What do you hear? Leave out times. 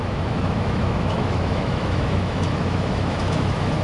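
Steady low engine rumble, with a few faint clicks.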